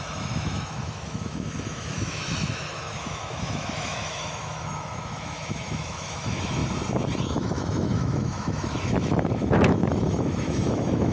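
Jet airliner engines. A departing airliner's engine whine falls in pitch as it climbs away. About halfway through, a louder, steadier engine rumble and whine take over from a narrow-body jet taxiing close by.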